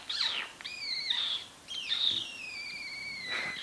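Savannah cat chirping: a few short high-pitched chirps, then one long call that slides slowly down in pitch until just before the end.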